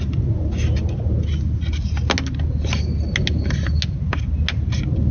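A handful of sharp plastic clicks and taps as the new cap of a BMW X5 crankcase vent valve is aligned and pressed onto its clips, the loudest near the end, over a steady low rumble.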